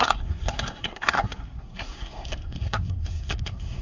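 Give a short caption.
Fishing rod butt being jabbed down into stony ground among grass.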